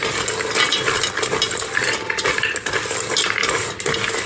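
A spatula stirring whole pecans in a stainless steel bowl to coat them with frothy egg white: a steady run of irregular scrapes, with nuts clicking against the metal.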